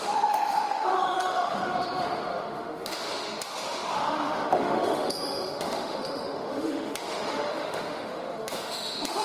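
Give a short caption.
Hand-pelota ball struck by bare hands and smacking off the court walls and floor in a rally.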